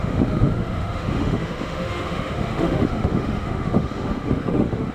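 Wind buffeting the microphone, the loudest sound, over the faint steady drone of a Sopwith Pup biplane's engine as it flies past overhead.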